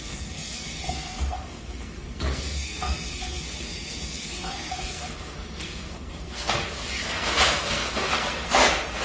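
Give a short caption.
A sponge scrubbing a bathroom sink basin with a steady hissing scrub.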